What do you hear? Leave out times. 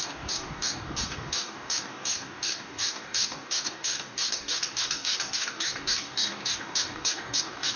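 Ratcheting wrench clicking in a steady rhythm as a shock absorber's lower mounting bolt is loosened.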